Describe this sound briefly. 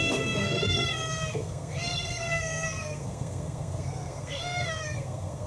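House cats meowing for their food, about five meows in a row.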